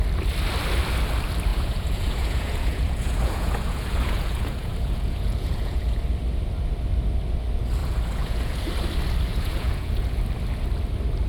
淡水區文化里, New Taipei City, Taiwan - Small pier
Small pier, Sound tide